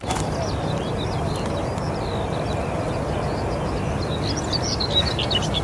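Small birds chirping and twittering over a steady low rumble of outdoor background noise, the calls busiest about five seconds in.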